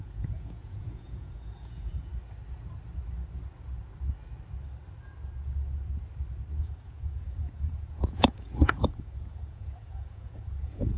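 Insects droning steadily in a single high-pitched note, over a low rumble. A few sharp cracks stand out about eight and a half seconds in.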